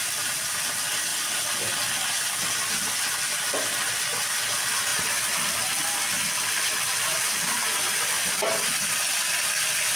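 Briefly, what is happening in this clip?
Chickpeas frying in hot oil with browned onions in a kadhai.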